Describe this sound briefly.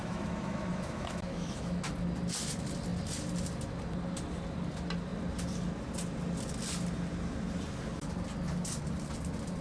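Street-side background of traffic and a steady low hum.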